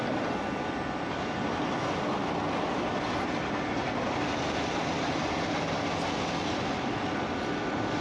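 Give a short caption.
Steady mechanical rumble of a city street and building site.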